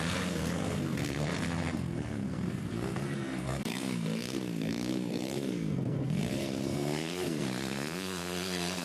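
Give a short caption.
Several motocross dirt bikes racing, their engines revving hard with the pitch climbing and dropping as riders open and close the throttle and shift gears.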